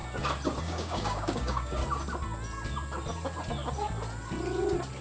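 Native chickens clucking, with scattered short calls and one short, lower call about four and a half seconds in.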